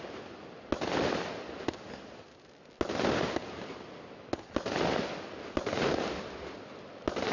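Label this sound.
firework battery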